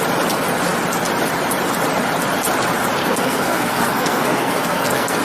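Steady rain falling, an even hiss with a few faint drop ticks scattered through it.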